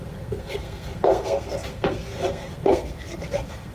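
Chalk writing on a chalkboard: quiet scratching with a few sharp taps about a second apart as the chalk strikes the board.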